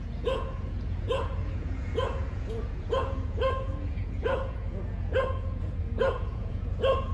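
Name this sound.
dog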